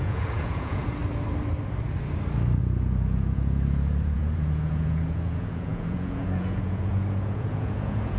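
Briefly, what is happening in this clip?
Silver first-generation Paris tram (a TFS car) running on the street track, with a steady low rumble.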